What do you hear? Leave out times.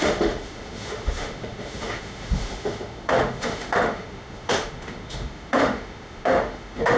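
Ping-pong ball bouncing on a wooden tabletop. There are a few faint knocks.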